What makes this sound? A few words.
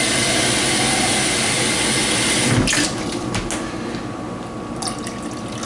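pouring water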